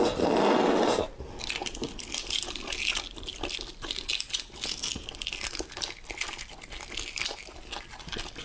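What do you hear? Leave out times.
Shells of boiled eggs being peeled off by hand: a run of small, crisp cracks and crackles of breaking shell.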